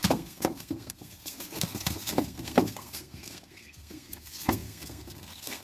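Pigeons flapping and scuffling in a cage as they are handled: a run of irregular knocks and wing flutters, with a couple of louder thumps.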